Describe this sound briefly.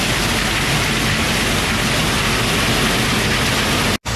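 Older John Deere combines harvesting, their engines and threshing machinery running steadily.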